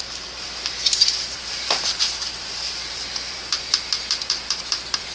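Light clicks of a small measuring spoon against a plastic tub while spooning out spice: one click about one and a half seconds in, then a quick run of about ten taps near the end.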